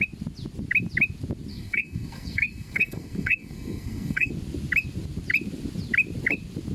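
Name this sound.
bulbul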